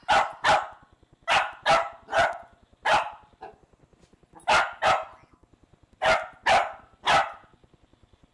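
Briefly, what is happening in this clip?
Small dog barking over and over at a mechanical toy hamster, in quick runs of two to five sharp barks with short pauses between.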